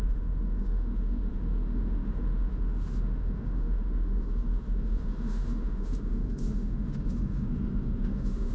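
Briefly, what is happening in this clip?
Steady low rumble of a car driving on town streets, heard from inside the cabin.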